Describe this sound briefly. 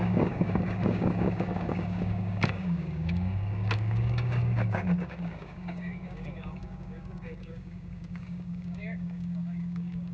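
Lifted Jeep Grand Cherokee WJ on 42-inch tyres crawling a steep rock climb: the engine revs up and down in repeated surges.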